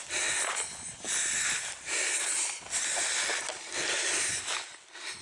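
A walker breathing hard and rhythmically, about one breath a second, with footsteps through rough moorland grass and heather.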